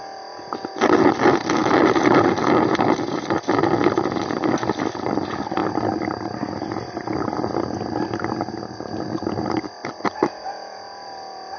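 Honey being sucked out of the wax honey pots of an Itama stingless bee nest through a tube: an irregular suction noise starts about half a second in, runs for about nine seconds and cuts off suddenly, followed by a few short clicks.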